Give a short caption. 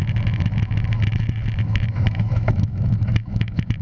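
Motor vehicle on the move: a steady low engine and road rumble, with many short clicks and knocks over it.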